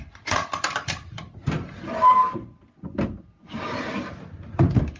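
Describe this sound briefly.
Wooden dresser drawers being pulled open and pushed shut, with irregular knocks and thuds of wood on wood and rustling as hands rummage through the drawers' contents.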